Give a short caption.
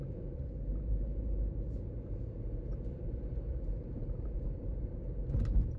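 Steady low rumble of a car driving along a city street, heard from inside the cabin, with a faint steady hum and a few brief knocks.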